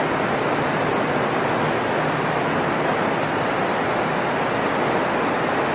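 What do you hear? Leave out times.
Heavy rain falling steadily, an even continuous hiss.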